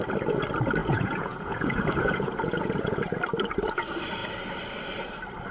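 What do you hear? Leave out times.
Underwater scuba breathing through a regulator.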